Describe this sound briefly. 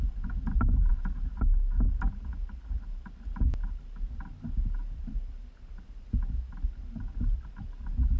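Water slapping and sloshing against the hull of an outrigger fishing kayak at sea, with irregular low knocks and thuds and faint light ticking.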